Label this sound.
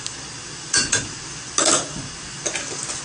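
spoon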